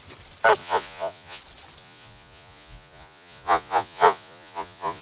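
Geese honking: a quick run of three short, nasal honks about a second in, then five more from about three and a half seconds in.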